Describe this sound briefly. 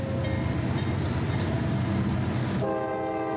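Norfolk Southern GE freight locomotive sounding its multi-chime air horn in the long, long, short, long grade-crossing pattern as it approaches, with the diesel's low rumble between blasts.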